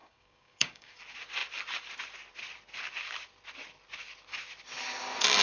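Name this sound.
cold saw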